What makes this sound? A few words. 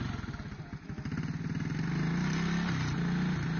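engine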